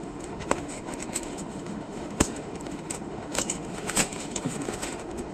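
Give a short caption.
Plastic mailer packaging of a parcel rustling and crackling as it is handled and slit open with a box cutter, with a string of sharp clicks and crinkles.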